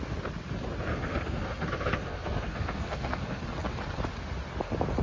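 Wind buffeting the microphone in heavy, uneven gusts over the wash of surf breaking on a rocky shore.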